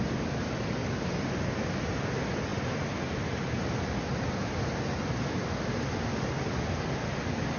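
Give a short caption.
Rain-swollen river torrent at a waterfall, muddy floodwater rushing past in a steady, loud, dense rush.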